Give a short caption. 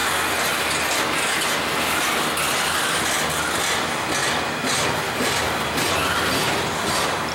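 Intermodal freight train's trailer-laden flatcars rolling past close by.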